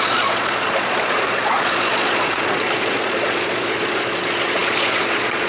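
Low, steady wash of sea water lapping against seawall rocks, with a small click about two and a half seconds in.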